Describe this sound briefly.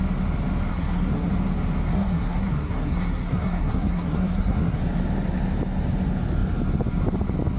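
Diesel engine of a mobile crane running steadily while hoisting a steel frame, with wind noise on the microphone.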